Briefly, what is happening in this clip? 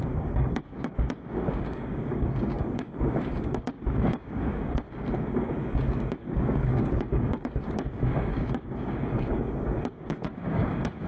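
Fireworks display.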